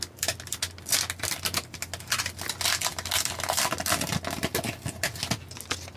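Hobby packs of trading cards being handled and opened, the foil wrappers crinkling and the cards snapping against each other in a rapid, irregular run of crisp clicks and rustles. It dies away near the end.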